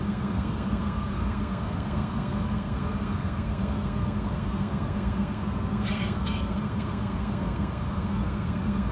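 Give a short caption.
Steady cabin noise of a twin-engine jet airliner in flight, heard from a window seat by the wing: an even low rumble of engines and airflow with a faint steady whine.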